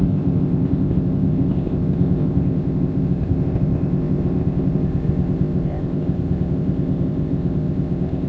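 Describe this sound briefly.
Boeing 767-300 jet engines at takeoff power, heard inside the cabin over the wing.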